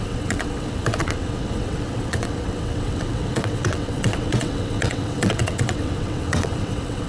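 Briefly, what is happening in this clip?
Computer keyboard keys being typed, a web address entered in a string of irregular clicks.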